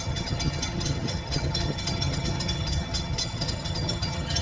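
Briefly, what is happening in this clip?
Alco diesel locomotive idling with a steady low rumble.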